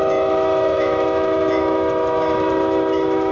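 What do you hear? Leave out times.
Diesel freight locomotive passing close.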